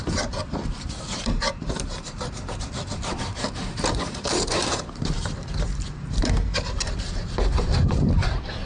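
Fillet knife scraping and sawing against a plastic cutting board as it skins a bonnethead shark fillet: a run of short rasping strokes and small ticks of the blade, with a sharper knock about two thirds of the way through and a duller low bump shortly after.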